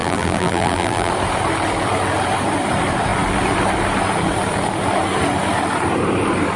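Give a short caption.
Small helicopter's engine and rotor running steadily while it hovers close alongside a ship.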